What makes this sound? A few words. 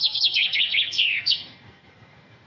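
bird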